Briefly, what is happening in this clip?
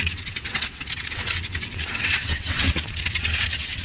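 Hand trigger spray bottle spraying engine degreaser onto the engine: a repeated hiss of spray, with a few sharp clicks.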